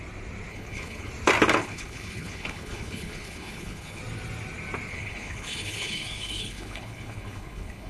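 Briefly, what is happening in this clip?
Metal tools and engine parts clinking and clanking during hand assembly.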